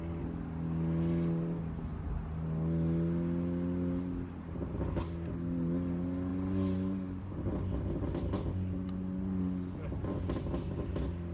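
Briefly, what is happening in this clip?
Honda Accord 1.5-litre turbo four-cylinder with a PRL downpipe and front pipe and its resonator and muffler deleted, heard from inside the cabin.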